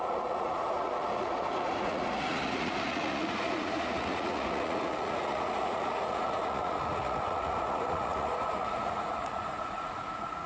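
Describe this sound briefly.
Colas Rail Class 70 diesel locomotive (70806) running through and passing close by. A steady high whine sits over the engine and wheel noise.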